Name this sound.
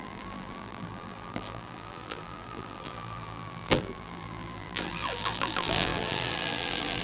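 car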